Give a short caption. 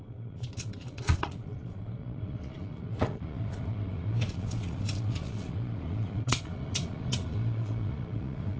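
Scattered light clicks and taps, some in quick little runs, with short rustling bursts.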